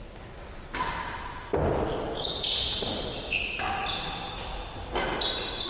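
A real tennis ball struck hard by a racket: one loud crack about one and a half seconds in, ringing in the enclosed court, followed by a few faint high squeaks.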